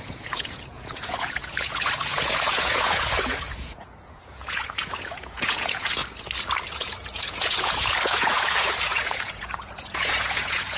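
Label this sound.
water splashing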